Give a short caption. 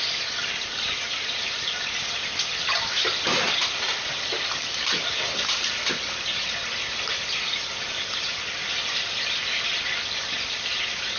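Steady trickling and splashing of water, typical of an aquarium filter returning water to the tank.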